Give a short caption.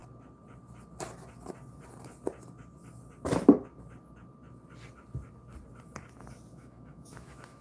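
A Jindo-mix dog panting quietly, with a handful of short knocks and rustles at irregular moments.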